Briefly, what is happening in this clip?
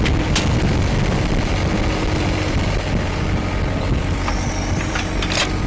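Hitachi mini excavator's diesel engine running steadily under hydraulic load while its bucket digs and scrapes through mud, stones and dead brush in a drain. Twigs crack and the bucket knocks against stone now and then.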